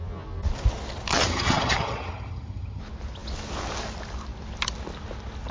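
A single shotgun shot about a second in, its report echoing away over the next second. A fainter sharp click follows near the end.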